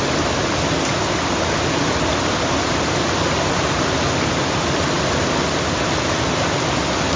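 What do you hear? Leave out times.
Water pouring over a small two-tiered waterfall into a rocky river pool, a steady, even rush of falling water that does not change.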